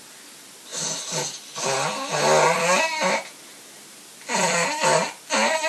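Baby growling: two rough vocal bouts, the first starting about half a second in and lasting over two seconds, the second shorter, near the end.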